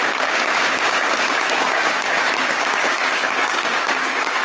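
A large conference audience applauding, many hands clapping in a dense, steady wash.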